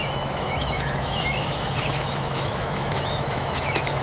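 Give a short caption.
Spring woodland ambience: many short bird chirps and calls over a steady hiss and low hum, with light footsteps on a dirt path.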